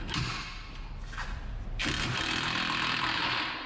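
A few sharp metal clinks, then about two seconds in a power wrench runs for about a second and a half, turning the screw of a ball joint press that pushes the new lower ball joint into the control arm.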